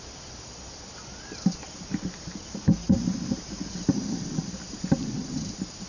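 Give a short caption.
Wet splashing and squelching of mud and shallow water.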